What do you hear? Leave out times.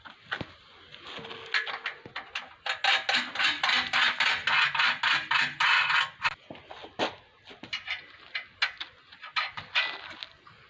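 Steel bolts, nuts and washers clinking and rattling as they are handled and fitted into a steel crane frame, with several runs of quick clicking.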